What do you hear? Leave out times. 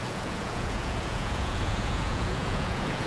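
Rushing water of a waterfall.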